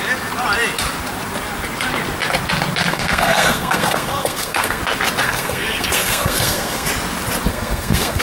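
Distant voices of players and spectators calling out across an open rugby pitch, with many scattered sharp clicks and knocks throughout.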